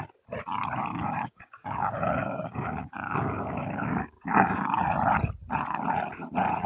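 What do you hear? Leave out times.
Pit bull-type dogs (an American Staffordshire terrier and two pit bulls) growling in play while they pull on a rope in a tug-of-war.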